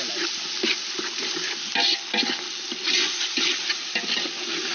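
Spiced onion-tomato masala for a chicken curry sizzling in a cooking pot while a metal spoon stirs it, with a steady hiss and sharp scrapes and clicks of the spoon against the pot.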